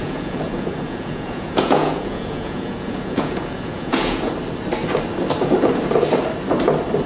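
White plastic panels of a folding LED photo light box clicking and scraping as they are pressed and fitted together by hand. There are a few sharp clicks, the loudest about four seconds in, with rustling handling noise between them, busiest in the last couple of seconds.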